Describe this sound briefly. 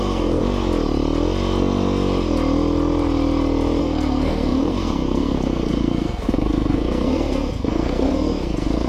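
Dirt bike engine revving up and down unevenly.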